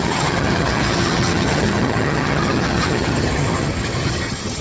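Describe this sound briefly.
Coal train's bathtub gondola cars rolling steadily past at close range on a curve, steel wheels on the rails with a constant high-pitched squeal of flanges grinding against the curved rail.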